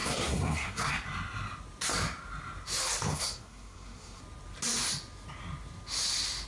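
Short, sharp, noisy puffs of breath from a pug and a Maine Coon kitten sparring at play, about six in all.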